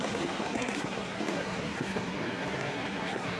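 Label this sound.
street ambience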